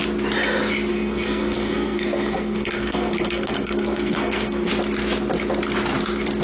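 Small plastic clicks and scrapes of a hand wiggling a stubborn coil-on-plug electrical connector on an engine's ignition coil, over a steady low hum.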